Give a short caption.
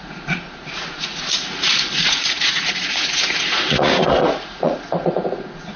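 Light handling sounds of work on a taped chrome hubcap: small taps, scrapes and tape rustling.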